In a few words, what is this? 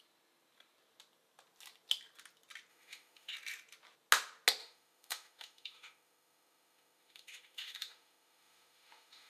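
kitchen utensils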